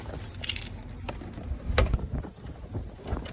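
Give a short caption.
Handling noise from tools and a boxed part.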